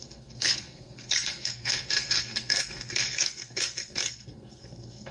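Black pepper grinder being twisted over a bowl: a run of crisp grinding clicks, several a second, for about four seconds, then it stops.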